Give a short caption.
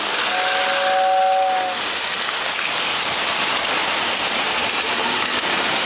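Lionel model steam locomotive's whistle sounding a two-note chord in two long blasts.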